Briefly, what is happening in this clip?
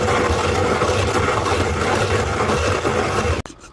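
Hand-cranked coffee grinder grinding beans.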